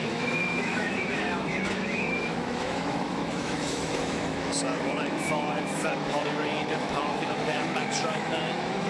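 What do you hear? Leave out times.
Several banger racing cars' engines running and revving as they lap the oval, many engine notes overlapping and rising and falling with the throttle.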